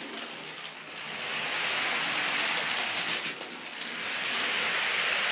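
A large field of plastic dominoes toppling on a wooden floor in a continuous dense clatter, growing louder after about a second and a half.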